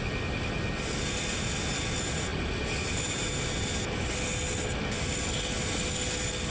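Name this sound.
bandsaw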